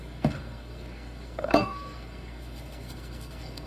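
Two light knocks of hard kitchenware, about a second and a half apart, the second a short ringing clink.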